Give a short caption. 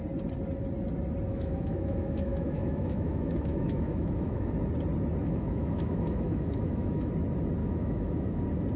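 Airbus A320neo's Pratt & Whitney geared turbofan engines heard from the cabin over the wing, spooling up to takeoff thrust for the takeoff roll.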